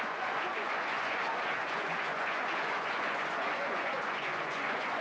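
Studio audience applauding and laughing, a steady wash of clapping that holds at one level throughout.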